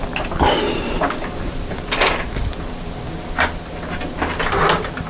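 A few scattered light clicks and taps of tools being handled on a workbench, with a brief rustle in the middle and a sharper knock near the end.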